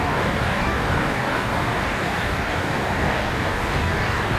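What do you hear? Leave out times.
Steady loud rush of airflow over the microphone of a camera mounted on the tail of an electric RC airplane in flight, with no distinct motor tone coming through.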